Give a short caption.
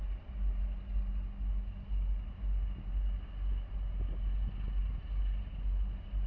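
Wind buffeting the microphone in an uneven low rumble, over a steady engine drone from the passing container ship and the harbour tug beside it.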